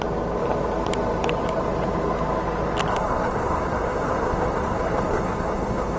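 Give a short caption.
Distant helicopter's steady engine drone.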